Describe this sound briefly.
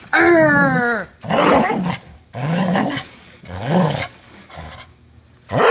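Border collie growling and grumbling with a tennis ball held in its mouth, a string of about five 'talking' sounds.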